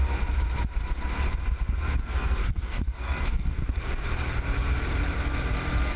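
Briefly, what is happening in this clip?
Go-kart engine running at speed, heard from on board, its pitch dropping and climbing again as the kart slows for corners and accelerates out, over a heavy rumble of wind and vibration on the camera.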